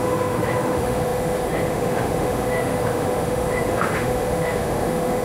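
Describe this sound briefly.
Operating-room background.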